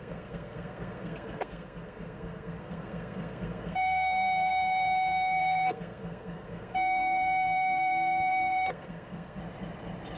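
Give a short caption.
Norfolk Southern EMD diesel locomotives idling with a steady low pulsing rumble.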